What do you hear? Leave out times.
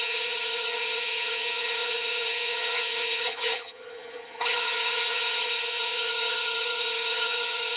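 Electric pressure washer running, a steady motor whine with the hiss of the water jet. It stops and restarts several times.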